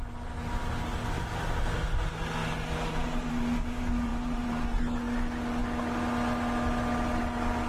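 PTO-driven hydraulic pump on a Chevy 3500HD's 10-speed transmission running under load, with the engine held at a raised idle of about 1700 RPM, as the dump bed's hydraulic cylinder lifts the bed. The pump and engine make a steady mechanical hum, with a steady tone that grows stronger about two and a half seconds in.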